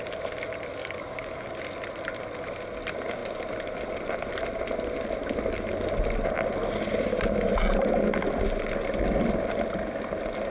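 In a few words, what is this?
underwater ambience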